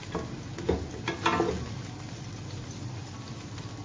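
Chopped garlic, onion and green chillies sizzling steadily in hot oil in an aluminium pot. A wooden spatula stirs them, scraping and knocking against the pot a few times in the first two seconds.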